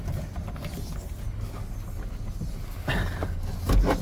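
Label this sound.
car engine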